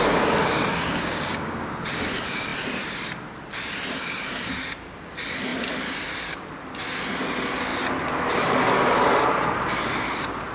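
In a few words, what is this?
spray can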